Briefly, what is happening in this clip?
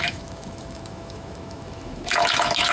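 Water poured into a plastic bowl in a series of separate pours with pauses between them.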